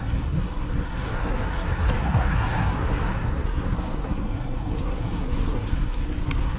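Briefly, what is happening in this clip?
Road traffic heard from the roadside over steady wind noise on the microphone.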